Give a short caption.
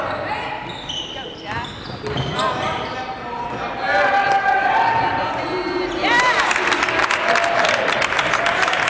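Basketball game in a gym: a ball bouncing on the hardwood floor and players' and spectators' voices echoing around the hall.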